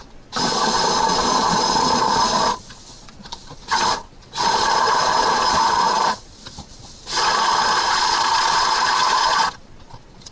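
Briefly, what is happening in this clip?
Motor of a flexible-shaft drain cleaning machine whirring with a high whine as it spins its cable inside a blocked kitchen sink drain pipe.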